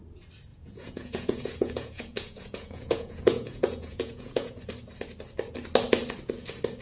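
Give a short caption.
Shaving brush scrubbing lather onto the face.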